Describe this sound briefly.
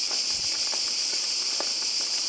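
Cicadas in the pine trees, singing in one steady, continuous high-pitched buzz.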